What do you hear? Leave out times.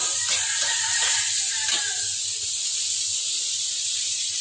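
Minced meat sizzling in hot oil in a metal wok, with a metal spatula scraping and knocking against the wok as it is stirred over and over.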